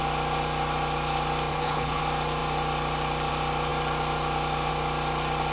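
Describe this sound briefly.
Champion open-frame portable generator, a conventional rather than an inverter generator, with its engine running steadily under about a 2000-watt load. The engine hum holds an even pitch and level throughout.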